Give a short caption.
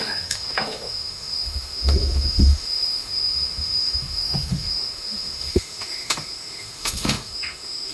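Crickets chirping steadily outside.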